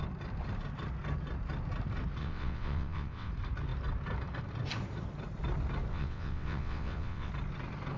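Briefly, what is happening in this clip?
Boat engine running steadily, a low rumble with a faint steady whine above it.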